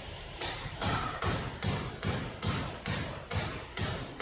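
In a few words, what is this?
knocking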